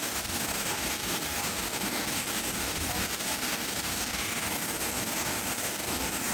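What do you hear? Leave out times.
Waterfall pouring into a plunge pool: a steady, even rush of falling water.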